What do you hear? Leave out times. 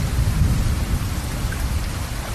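Steady rain with rolling thunder.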